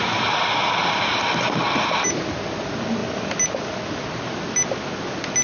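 Radio Shack PRO-89 handheld scanner: static hiss from its speaker for about two seconds, then cut off. A few short, high key beeps follow as its buttons are pressed, and the hiss comes back near the end.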